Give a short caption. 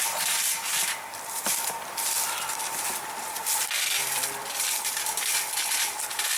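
Irregular crackling and rustling.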